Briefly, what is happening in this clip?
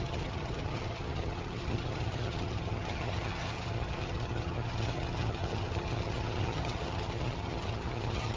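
Steady engine hum and tyre noise on wet pavement, heard from inside a moving vehicle, with rain.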